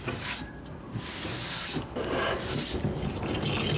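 Yankee-style spiral push drill with a 1/8-inch bit boring into a wooden board: three pushes, each just under a second, the bit scraping through the wood on every stroke.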